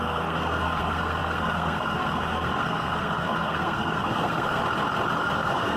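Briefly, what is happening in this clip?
Pickup truck engine idling steadily, heard from inside the cab.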